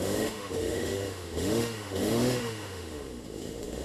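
Small petrol engine of a portable water pump being revved up and down several times, then settling to a steady run about three seconds in.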